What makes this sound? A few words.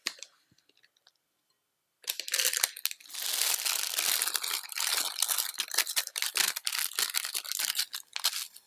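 hand mixer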